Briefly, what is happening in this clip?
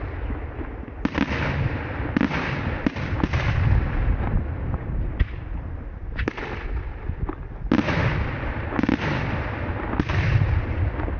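Daylight fireworks display.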